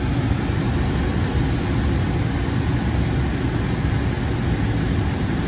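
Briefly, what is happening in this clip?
Ruud air handler's blower running steadily in heat mode: a steady rush of air with a low hum through the open cabinet.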